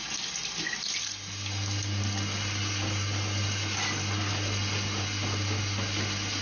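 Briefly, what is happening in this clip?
Hoover HTC247 top-loading washing machine moving water.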